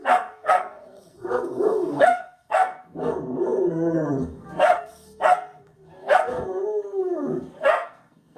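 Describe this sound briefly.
Wire fox terrier barking at the television: a run of short, sharp barks, about a dozen in all, broken by a few longer, drawn-out barks that fall in pitch.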